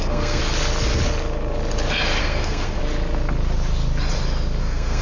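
A sailboat's engine running steadily in a low hum, with a few light knocks from the mooring line and deck gear being handled about one and a half seconds in and near the end.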